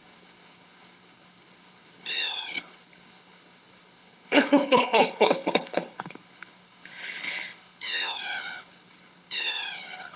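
A young kitten mewing three times, each a short high cry falling in pitch. About halfway through comes a louder stuttering run of quick pulses lasting about a second and a half.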